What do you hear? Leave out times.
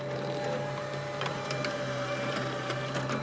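Cat 259D compact track loader's diesel engine running steadily under load with a constant whine, and scattered clanks and knocks from the machine working the ground.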